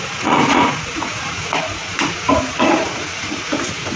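Giant freshwater prawns sizzling in a nonstick pan as the last of their cooking water boils off, with a wooden spatula scraping and knocking against the pan about seven times in the first three seconds, then steady sizzling.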